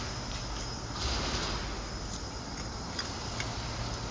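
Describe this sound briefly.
Steady low background hum with a few faint, sparse clicks of a stretcher's swivel caster being threaded back into its leg by hand.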